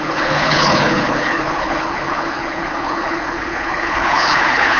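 Vehicle on the move: steady engine and road noise, with a low engine hum that fades about halfway through.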